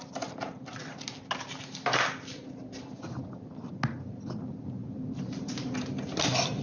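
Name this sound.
lathe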